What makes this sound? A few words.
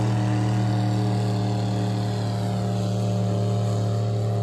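truck engine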